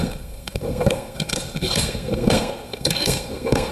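Metal clamps being loosened and taken off a wooden bending form: a string of irregular sharp clicks and knocks from the clamp screws and the cast-iron C-clamp, the loudest about halfway through.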